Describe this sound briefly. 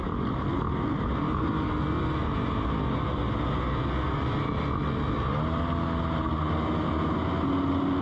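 Motocross bikes racing, their engines running hard in a continuous loud din.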